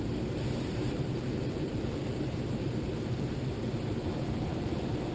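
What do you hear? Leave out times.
Steady, loud rush of air streaming past a glider's canopy and cockpit as it descends on final approach to land.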